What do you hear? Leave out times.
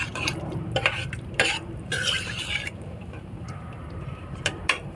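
Steel spoon stirring chickpeas in thick masala gravy in a pressure cooker pot.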